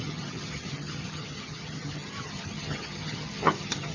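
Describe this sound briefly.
Steady hiss of chicken cooking on a stove.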